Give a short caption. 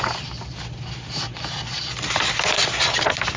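Paper of a picture book rustling and scraping in short, irregular bursts as its pages are handled and turned.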